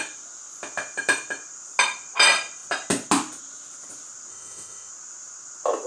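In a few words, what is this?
kitchen utensils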